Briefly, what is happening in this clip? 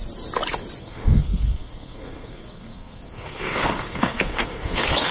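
A steady, high-pitched insect chorus trilling with a rapid pulse.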